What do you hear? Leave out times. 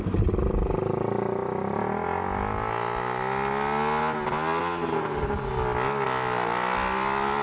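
Suzuki Raider 150's single-cylinder four-stroke engine running on a 28 mm flat-slide carburettor while riding. It goes unevenly at low speed with short knocks.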